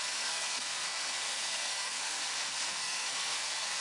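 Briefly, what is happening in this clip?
Soybeans pouring from a grain cart's unloading auger into a semi's grain trailer: a steady, loud hiss.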